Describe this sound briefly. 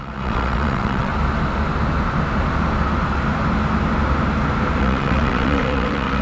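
Steady engine and road rumble inside a moving vehicle's cab.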